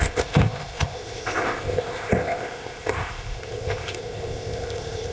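Handling knocks and clatter, with one sharp knock about two seconds in, as a phone is moved and set down. A steady low hum comes in under them.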